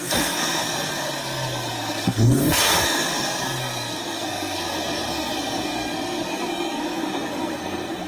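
2015 Mustang EcoBoost's turbocharged 2.3-litre four-cylinder breathing through a Roush cold-air intake: a rev falling away at the start, one quick throttle blip about two and a half seconds in, then the engine settling to a steady idle with a strong intake hiss.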